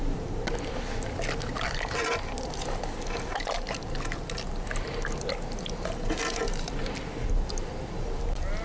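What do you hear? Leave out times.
Water being poured and trickling, in two longer spells, amid scattered knocks and clicks of handling.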